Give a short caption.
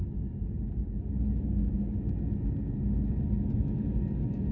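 Airliner jet engines at take-off thrust heard inside the cabin during lift-off and initial climb.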